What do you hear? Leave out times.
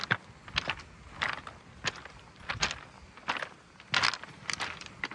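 Footsteps on a beach of large rounded pebbles.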